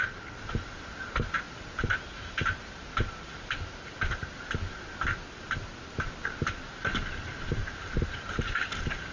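Footsteps climbing wooden stairs and then walking onto the deck of a halfpipe ramp, a steady beat of about two steps a second.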